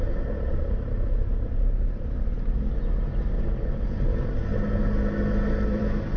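A 4WD driving on a dirt track, a steady rumble of engine and tyres on the unsealed surface.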